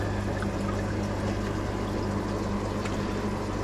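Steady low hum of aquarium equipment with a light, even wash of moving water, as from running filters and pumps.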